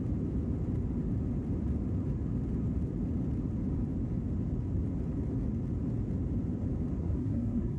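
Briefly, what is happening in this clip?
Airbus A320's CFM56-5B jet engines at high thrust for takeoff, heard inside the passenger cabin as a steady, loud, low rumble with a faint whine.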